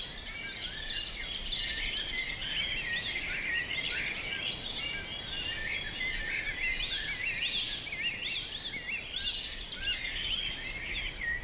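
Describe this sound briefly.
Many songbirds singing at once: a dense, continuous chorus of overlapping high chirps.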